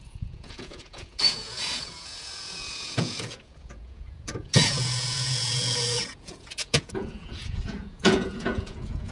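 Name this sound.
power drill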